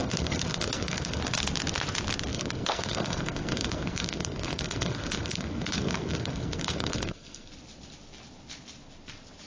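Campfire of brush and dry twigs burning hard, crackling with frequent sharp pops over a low rush of flame. About three-quarters of the way through, the sound drops suddenly to a faint hush.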